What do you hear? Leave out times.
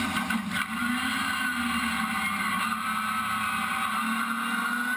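Rallycross car's engine heard from the onboard camera, running hard at racing speed, its pitch repeatedly rising and falling as the car accelerates and slows through the corners.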